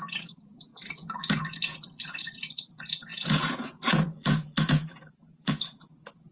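Liquid slime activator pouring from a stainless steel bowl into the neck of a plastic jug: a thin trickle, then a run of separate drips and splashes between about three and a half and six seconds in.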